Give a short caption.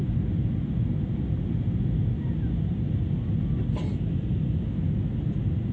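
Steady cabin noise inside a jet airliner on its descent, a loud even rumble strongest in the low range.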